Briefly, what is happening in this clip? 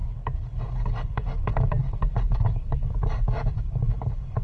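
Car interior while driving: steady low engine and road rumble, with frequent rattling and scraping clicks from the dashboard.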